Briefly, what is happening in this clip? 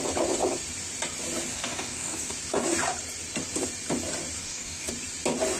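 Metal spoon scraping and clattering against a metal pan as spiced chicken is stirred in thick curry masala, over a steady frying sizzle. The masala and meat are being fried down together as the liquid dries.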